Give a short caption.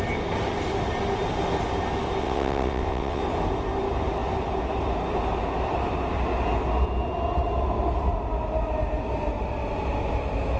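Washington Metro Yellow Line train pulling into an underground station with a steady, heavy rumble of wheels on rail.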